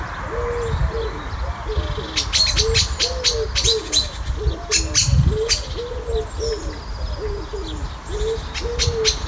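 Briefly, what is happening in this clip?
Garden birds singing: bursts of rapid high-pitched trills and chirps.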